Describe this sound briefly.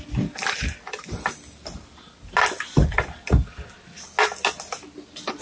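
Plastic and foil wrapping of a Mini Brands capsule crinkling and clicking in scattered short bursts as it is peeled apart.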